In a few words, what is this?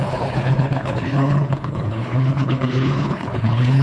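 truck engine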